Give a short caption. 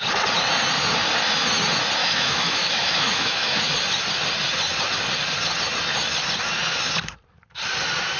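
Cordless drill driving a hole saw through OSB wall sheathing. It starts with several short trigger bursts to seat the cut.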